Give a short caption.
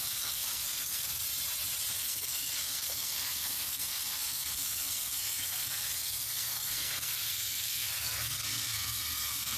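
Compressed-air blow gun giving a steady, loud hiss as it blows dust out of a clogged air filter element.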